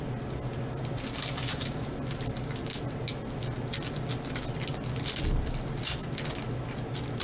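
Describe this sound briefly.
Foil trading-card pack crinkling and tearing open by hand, with cards being handled, in short crackly bursts over a steady low hum.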